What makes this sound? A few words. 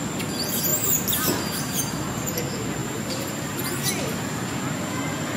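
animal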